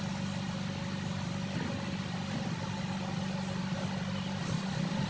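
A steady low machine hum, like a motor running, unchanging throughout.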